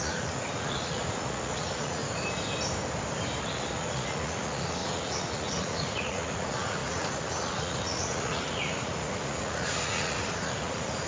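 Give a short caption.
Outdoor ambience: a steady high-pitched insect drone, with scattered short chirps and a low steady background rumble.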